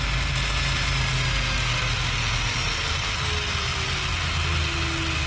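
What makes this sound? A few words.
RC car motor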